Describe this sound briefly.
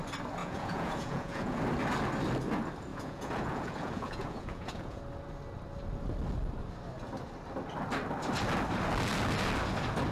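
Hidromek 390 excavator's Isuzu six-cylinder diesel running steadily under a faint steady whine. Loud noisy bursts of soil and rock being scooped and dumped into a truck come several times.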